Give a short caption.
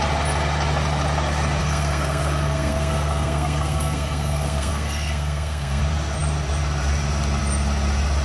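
Heavy diesel machinery engine running steadily, its low note stepping up and down slightly a few times as the machine works.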